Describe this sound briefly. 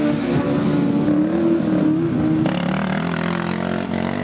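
Several racing ride-on lawn mower engines revving and passing, their pitch rising and falling again and again as they accelerate and slow through the turns.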